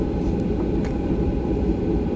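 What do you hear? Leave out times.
Steady engine hum and rumble heard inside the cabin of a Boeing 737-800 taxiing, its CFM56 turbofans at low, even thrust with no spool-up.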